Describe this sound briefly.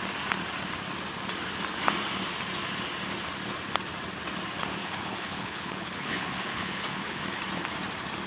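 Several motorcycle engines idling together in a steady drone.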